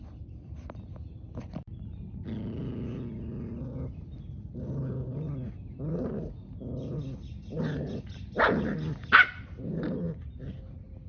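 Australian Shepherd puppies growling and barking in rough play: a long growl, then a run of short growls, with two louder barks close together near the end.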